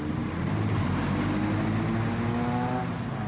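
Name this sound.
motor vehicle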